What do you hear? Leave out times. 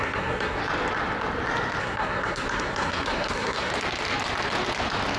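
Scattered applause from a small audience.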